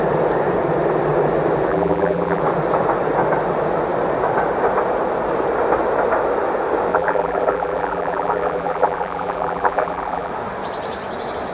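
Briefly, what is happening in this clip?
A passing train running on the rails, a steady rumble of wheels on track that slowly fades as it moves away.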